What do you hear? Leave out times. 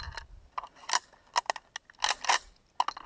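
A hunter's footsteps pushing through dry bracken and scrub: scattered sharp snaps and cracks of dry stems and twigs.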